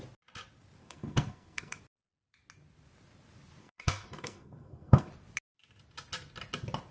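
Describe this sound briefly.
LEGO pieces handled and snapped together: irregular sharp plastic clicks and taps as dark grey tiles are pressed onto tan baseplates.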